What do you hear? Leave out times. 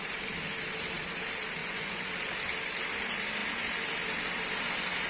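Steady hiss of rain falling on a wet road.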